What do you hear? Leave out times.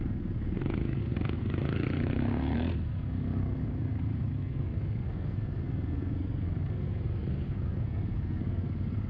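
Off-road 4x4's engine idling steadily while the vehicle stands still.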